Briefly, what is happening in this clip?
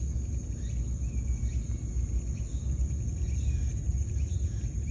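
Outdoor ambience: steady high-pitched insect trilling over a low rumble.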